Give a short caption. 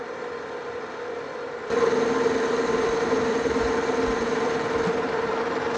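Metal lathe running and taking a turning pass on a shaft with a freshly changed cutting insert, which is cutting much better.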